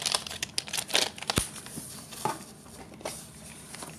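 Cosmetics packaging handled over a cardboard box: rustling and crinkling with a string of small clicks and taps as plastic lip gloss tubes are put away and a small cardboard lipstick box is picked out. The handling is busiest in the first second and a half, with one sharp click about one and a half seconds in.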